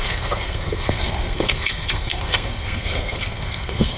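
A cloth rubbing faintly over a wet calf's coat as it is dried, with a quick run of about five short, sharp, high clicks or chirps near the middle.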